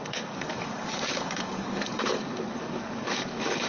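Plastic tackle box being snapped shut and put away: one sharp click about a third of a second in, then scattered lighter clicks and rattles of plastic boxes and drawers being handled.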